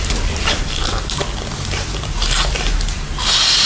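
Plastic screw cap of a PET bottle of kombucha being twisted open: faint small clicks, then a short hiss near the end.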